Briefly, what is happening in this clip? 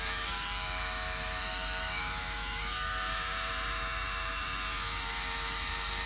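Electric beard trimmer buzzing steadily as it cuts hair on a head, its pitch dipping slightly now and then.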